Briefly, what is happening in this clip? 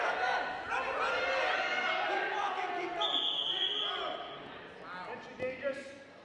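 Spectators and coaches shouting over one another during a wrestling bout.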